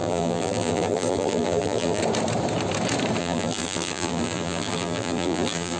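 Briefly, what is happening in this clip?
Plastic shopping trolley being pushed over a tiled supermarket floor: a steady rolling rattle with scattered sharp clicks and knocks.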